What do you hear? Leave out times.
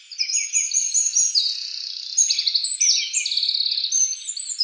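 Birds chirping and trilling without a break, many short high calls overlapping, in louder and quieter stretches.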